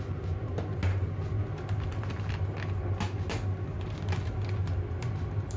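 Scattered sharp clicks and taps from handling a plastic bento box and a furikake packet, the loudest about half a second in, over a steady low hum.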